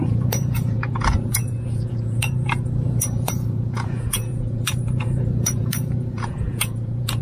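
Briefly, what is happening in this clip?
Hand-cranked ratchet come-along being worked to tension a winch line.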